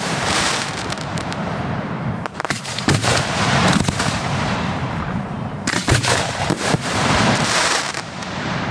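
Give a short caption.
Aerial firework shells bursting overhead in a dense, continuous barrage.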